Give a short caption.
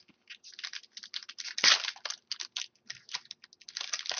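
A baseball card pack being torn open and the cards handled: crinkling and tearing of the wrapper and rustling cards, in dense clusters of quick crackles with short pauses between them.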